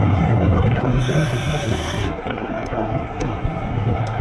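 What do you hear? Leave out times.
Scuba diver breathing through an open-circuit regulator: gurgling bursts of exhaled bubbles alternating with the hiss of the regulator on inhalation.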